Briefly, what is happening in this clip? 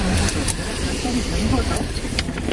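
Steady engine and road noise inside the cabin of a moving shuttle vehicle, with people talking over it.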